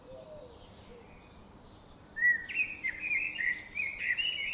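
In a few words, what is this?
songbird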